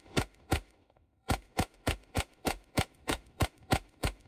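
Rapid semi-automatic fire from a 9mm PSA Dagger pistol, a Gen 3 Glock 19 clone: three quick shots, a pause of under a second, then a steady string of eleven shots at about three a second.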